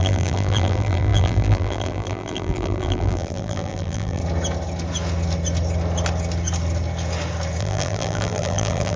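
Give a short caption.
G-scale Thomas the Tank Engine model locomotive running along garden track with its coaches: a steady electric motor and gear hum under a light rattling of wheels and rolling stock.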